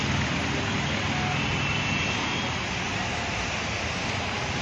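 Road traffic: cars and motorcycles passing close by in slow, dense traffic, making a steady rumble of engines and tyres.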